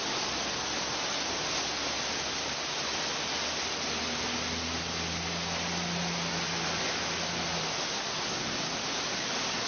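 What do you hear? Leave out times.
Torrential rain pouring down in a steady, dense hiss that does not let up.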